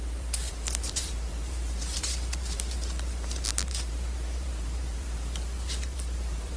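Small cardstock paper cards being handled and shuffled: a string of short, crisp rustles and flicks in the first half, a few fainter ones later on. A steady low electrical hum runs underneath.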